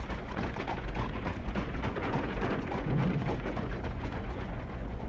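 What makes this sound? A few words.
noise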